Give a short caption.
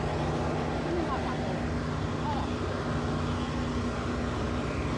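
Steady low hum of a motor vehicle engine idling, with faint distant voices.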